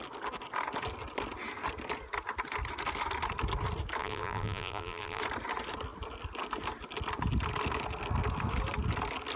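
Bicycle freewheel ticking in quick irregular clicks as the bike coasts, with wind rumbling on the microphone, heavier in the second half.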